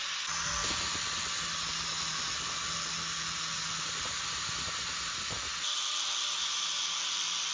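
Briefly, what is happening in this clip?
Spinning wire cup brush on a power tool scouring rust off the cast-iron body of an antique meat grinder. A steady scratchy hiss runs over the motor's hum.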